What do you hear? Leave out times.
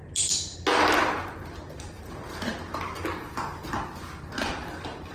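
A dog rooting through a cardboard box lined with paper for its breakfast: irregular rustling, scraping and snuffling of cardboard and paper.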